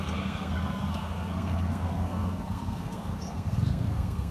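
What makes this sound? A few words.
engine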